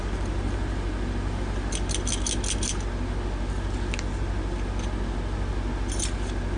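A quick run of light clicks, about seven in a second, about one and a half seconds in, then a few scattered taps near the end, as small plastic powder containers and a zip bag are handled. A low steady hum runs underneath.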